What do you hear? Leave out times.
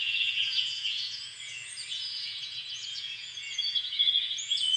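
Birdsong: several birds chirping and singing at once, a dense run of quick, high overlapping calls and trills.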